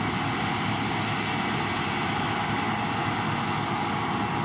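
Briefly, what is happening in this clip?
Claas Lexion 670 combine harvester working in spring oats: its engine and threshing machinery running steadily under load.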